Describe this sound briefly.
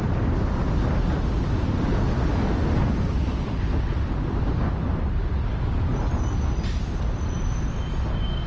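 Wind buffeting an outside-mounted microphone over the road noise of a car driving along city streets.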